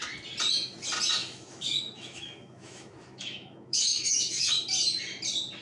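An injured dog squealing in short, high-pitched cries, several in a row, loudest about four seconds in.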